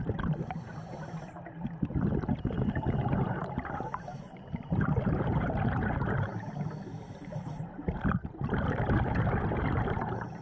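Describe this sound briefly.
Scuba diver breathing through a regulator underwater.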